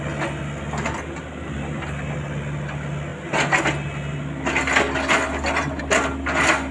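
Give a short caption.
Compact XCMG hydraulic excavator's diesel engine running steadily under load, its hum stepping up and down in pitch as the hydraulics work the arm. Over it come clusters of sharp cracks and knocks as the bucket breaks through brush, branches and roots.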